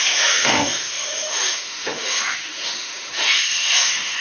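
Chicken masala sizzling faintly on a nonstick tawa as a spatula stirs and scrapes through it in a few separate strokes, the thick gravy being cooked down until dry.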